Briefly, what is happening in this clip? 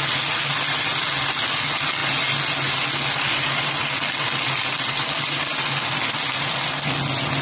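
Pork chops sizzling steadily as they fry in butter and garlic in a pan.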